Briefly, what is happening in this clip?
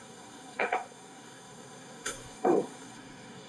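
Scattered light clicks and clinks of dishes and utensils.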